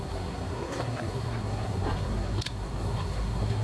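Close-up chewing of a mouthful of sticky rice and Isan pork-and-vegetable curry (aom moo), with small wet mouth clicks and one sharper click a little before three seconds in. Under it runs a steady low hum.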